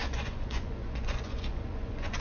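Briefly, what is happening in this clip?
A clam knife spreading butter on toast: irregular scraping strokes across the bread, with the odd clink of the blade on the glass plate.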